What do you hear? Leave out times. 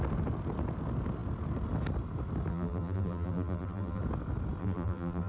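Sport motorcycle engines running along at road speed under heavy wind buffeting on the microphone.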